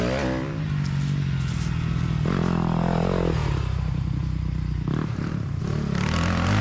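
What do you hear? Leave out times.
Off-road engines of race quads and a dirt bike revving up and down over and over through throttle changes as they ride the dirt trail.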